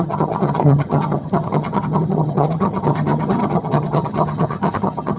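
A coin scraping the silver coating off a £2 scratch card in quick, rapid strokes, which stop abruptly near the end.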